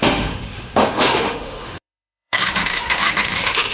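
A few loud metal clanks from a chain lever hoist and its chain hooked to a crumpled car body panel. After a brief break, a dense run of fast clicks follows as the hoist's lever is worked, ratcheting the chain tight to pull the damaged panel out.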